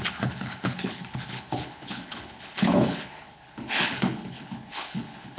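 Two Pomeranian dogs playing on a wooden floor: quick, irregular tapping and skittering of claws on the boards, with a louder burst about two and a half seconds in and another about a second later.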